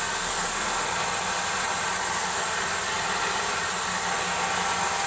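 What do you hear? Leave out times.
Wood lathe running steadily, spinning a wooden spindle blank, with a steady motor hum and hiss.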